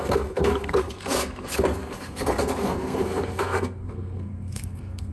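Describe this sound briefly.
Wet cement paste being scraped and spread over the ribbed back of a granite floor tile, in short strokes.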